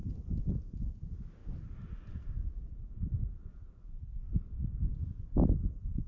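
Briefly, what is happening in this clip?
Handling noise of ice fishing in snow: an ice skimmer scraping and knocking slush out of a fishing hole and snow crunching, over low wind rumble on the microphone.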